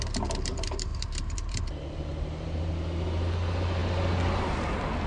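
A ratchet strap ratcheting tight on a kayak trailer: a quick run of sharp clicks for about two seconds. Then a Honda SUV towing the small trailer drives past, its engine hum and tyre noise swelling and easing off.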